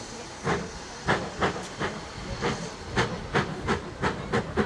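Steam locomotive working, its exhaust beats sharp and regular, quickening from about one a second to about three a second.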